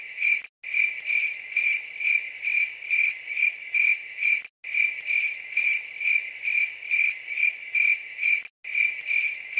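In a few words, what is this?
cricket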